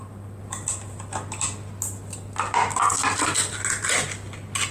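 Plastic shrink-wrap on a jar crinkling and crackling as it is picked open at a corner and peeled off by hand: faint, irregular small crackles and clicks, busiest a little past halfway.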